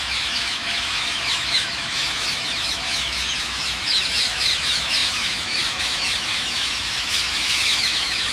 Garden of Remembrance, London Borough of Lewisham, London, UK - Thousand strong Ring-necked Parakeet Roost with Plane
The Hither Green Cemetery is under the flight path into Heathrow airport. There is hardly a break in the aircraft that pass overhead. The planes are loud but so are the Parakeets. The rain is inaudible in comparison.